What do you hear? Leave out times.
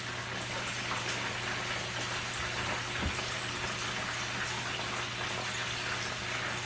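Hot oil frying: a steady sizzle with fine scattered crackles.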